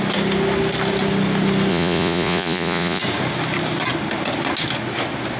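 A steady low hum runs under a series of sharp small clicks and taps, several close together near the end: hands handling the plastic wire connectors and panel inside a CRT TV chassis.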